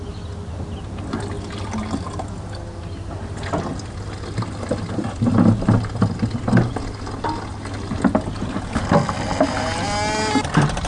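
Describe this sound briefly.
Old gasoline being drained from a riding lawn tractor's fuel line into a plastic bucket: scattered clicks and knocks of hands working the fuel line and hose.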